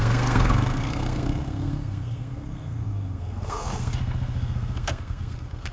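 Motorcycle engine running at low revs, a steady low pulsing throughout, with a sharp click about four and a half seconds in.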